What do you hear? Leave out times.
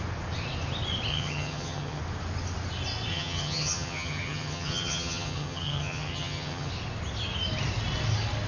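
Several birds chirping in short, scattered calls over a steady low rumble.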